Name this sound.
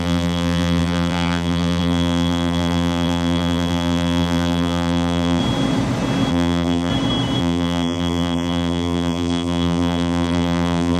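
fire engine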